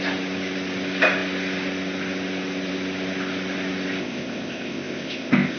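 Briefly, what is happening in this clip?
Steady low machine hum, like a fan or air-handling unit.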